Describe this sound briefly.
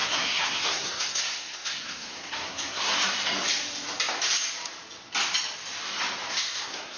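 Workshop clatter: irregular knocks, taps and rattles of items being handled at the benches.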